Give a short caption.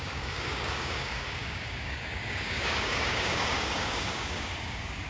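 Sea waves washing ashore.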